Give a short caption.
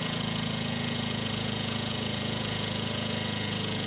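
Ryobi 1800W inverter generator's small engine running quietly just after starting.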